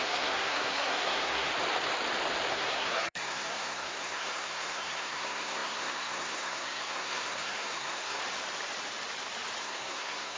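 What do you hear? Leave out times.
Steady rush of water falling and flowing over rocks at a waterfall.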